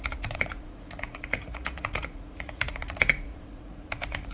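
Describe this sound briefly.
Modded Fantech MAXFIT61 mechanical keyboard with lubed Outemu Red linear switches, dampened with foam, tape and o-rings, being typed on fast.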